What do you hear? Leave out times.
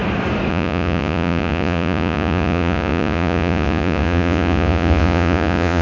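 W7 series shinkansen pulling out of the platform and gathering speed: the traction motors give a whine that rises slowly in pitch over a growing rumble of wheels on rail.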